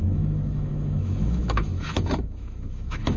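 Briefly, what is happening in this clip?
Car engine and road noise heard inside the cabin as the car drives off, a low hum that shifts in pitch a few times as it picks up speed.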